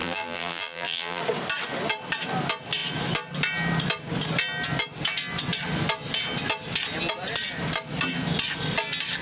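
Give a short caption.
Metal spatula clanking and scraping against a large flat griddle as a heap of egg fried rice is tossed and mixed.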